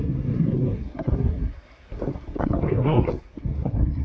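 Wind buffeting a phone's microphone outdoors, dropping away briefly twice, with a short snatch of a man's voice about three seconds in.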